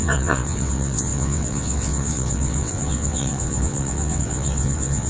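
Cricket trilling in a high, steady, evenly pulsed tone, over a low steady background hum.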